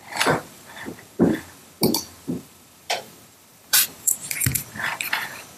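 Scattered soft clicks from operating a computer, a few closely spaced, with softer, lower sounds near the microphone in between.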